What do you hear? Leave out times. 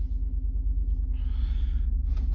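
Dodge Durango 5.9L V8 with Hooker headers and Aero Chamber exhaust running at low revs with a steady deep rumble as the SUV pulls away, heard from inside the cabin.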